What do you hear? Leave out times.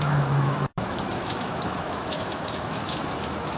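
Irregular light ticking and pattering of drops and bits of ice falling from ice-laden trees and branches, over a faint low hum.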